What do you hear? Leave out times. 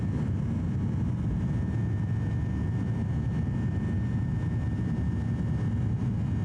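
Steady cabin noise inside a Boeing 737-800 climbing out after takeoff: its CFM56-7B jet engines and the airflow make an even low rumble, with a few faint steady tones above it.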